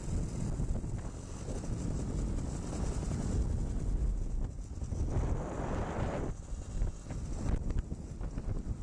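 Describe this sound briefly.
Wind rushing over the microphone of a riding trials motorcycle, with the bike's engine running underneath, the rush swelling and easing as speed changes.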